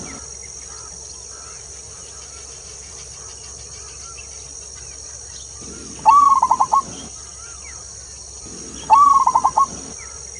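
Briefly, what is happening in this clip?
Zebra dove (perkutut) cooing.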